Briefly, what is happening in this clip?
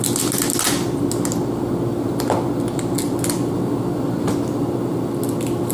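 Steamed blue crab being cracked open and picked apart by hand: scattered small snaps and clicks of shell breaking.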